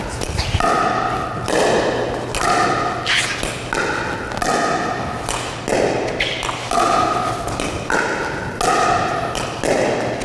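A pickleball dink rally: sharp pops of paddles striking the plastic ball and softer taps of it bouncing on the court, roughly one loud hit a second. Each hit rings on briefly in the echoing indoor hall.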